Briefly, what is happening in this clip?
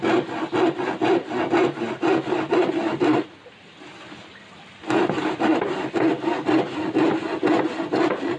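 Handsaw cutting lengthwise along a thin wooden board.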